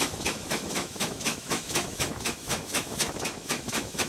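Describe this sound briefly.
GWR Modified Hall 4-6-0 steam locomotive 7903 working along under steam, its two-cylinder exhaust beating in a steady, even rhythm over a constant hiss of steam.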